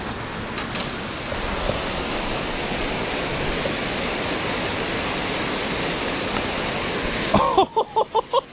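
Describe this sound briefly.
Steady rushing of a small creek waterfall.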